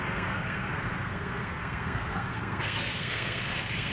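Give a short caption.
Many motor scooter engines running in a jammed road, a steady low drone, with a crowd's voices mixed in.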